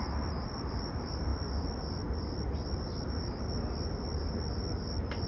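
Crickets chirping steadily in an even, high-pitched pulse over a low background rumble. Two faint clicks come near the end.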